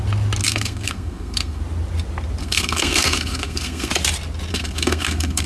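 Blue kami origami paper crinkling and crackling as fingers handle and crease a folded model, in scattered spells of small crackles over a faint, steady low hum.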